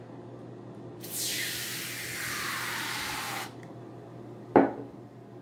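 Aerosol can spraying foam in one steady hiss of about two and a half seconds that cuts off sharply. About a second later comes a single sharp knock as the metal can is set down on the table.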